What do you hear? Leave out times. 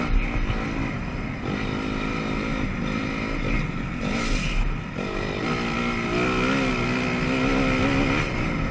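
Honda CRF250R dirt bike's single-cylinder four-stroke engine revving up and down as it is ridden hard.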